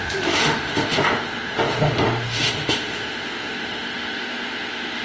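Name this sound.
MIG welder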